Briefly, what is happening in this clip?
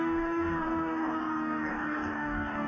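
Motorcycle engine running at cruising speed, its pitch slowly rising and falling with the throttle through a run of bends, over a steady rush of wind.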